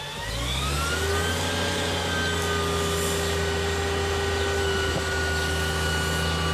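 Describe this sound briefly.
Kalmar C100 propane forklift engine running with a whine that rises and falls.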